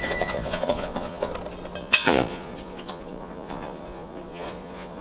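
Wire whisk stirring cornbread batter in a stainless steel mixing bowl: rapid clinks and scrapes against the metal, ending in one sharp knock a little after two seconds in, followed by quieter handling noise.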